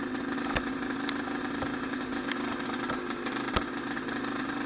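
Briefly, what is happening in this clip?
Trail motorcycle engine running with a steady, even note.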